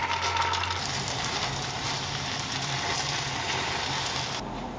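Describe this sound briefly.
Egg for a rolled omelette sizzling in a divided frying pan, with light clicks of the utensil against the pan as it is turned.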